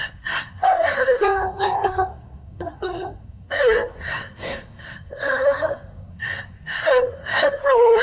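A high-pitched human voice making wordless whimpering cries that fall in pitch, over and over, broken by sharp gasping breaths.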